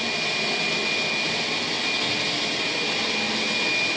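Orient Longke UV 2513 flatbed UV printer running while it prints: a steady rushing machine noise with a thin, constant high whine.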